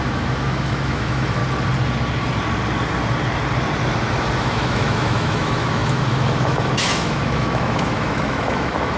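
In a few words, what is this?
traffic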